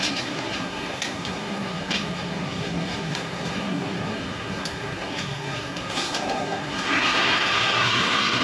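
Street ambience with a low engine hum from passing traffic and scattered sharp clicks. About seven seconds in, a louder steady sound with several held tones comes in.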